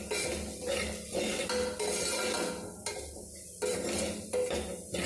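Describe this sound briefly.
A spoon scraping and clinking against the inside of a pressure cooker in quick repeated strokes as frying peas and spices are stirred, over a light sizzle.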